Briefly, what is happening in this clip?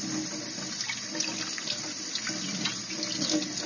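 Kitchen faucet running onto a jar lid held under the stream in a stainless steel sink, rinsing out baking-soda paste, with small splashes throughout.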